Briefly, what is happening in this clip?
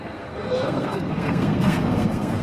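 Spinning roller coaster cars rolling along a steel track, a steady rumble with wind on the microphone.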